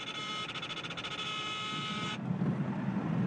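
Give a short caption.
Inside the cabin of a Beagle Pup 150 at landing.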